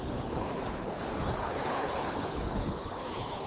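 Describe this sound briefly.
Small ocean waves breaking and washing up the sand in a steady hiss, with wind buffeting the microphone in a low rumble.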